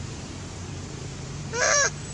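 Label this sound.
monkey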